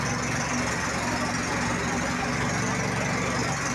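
Fire truck engine running steadily at a constant pitch to drive its water pump while the roof hose sprays, under a steady hiss.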